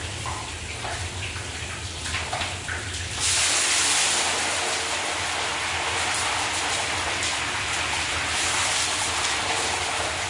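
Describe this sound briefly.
Chunks of meat frying in hot cottonseed oil in a large plov kazan.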